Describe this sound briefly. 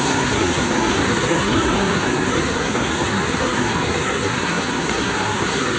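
Surf breaking and washing up the beach: a loud, steady rush of noise with no pauses.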